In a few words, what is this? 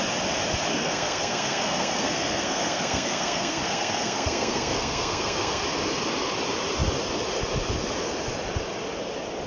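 river rapids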